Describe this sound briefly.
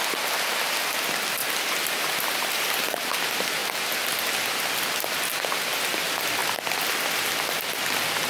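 Steady rain falling, with many individual drops ticking on fallen leaves and a tent fly.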